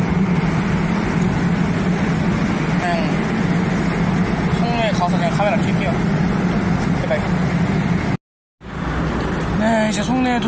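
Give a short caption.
Korail commuter electric train at a station platform, giving a steady, loud hum and rumble.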